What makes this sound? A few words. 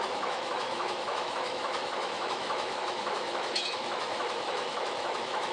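power hammer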